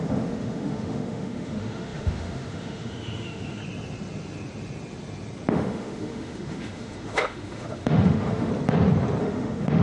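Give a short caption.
Daytime fireworks shells bursting overhead.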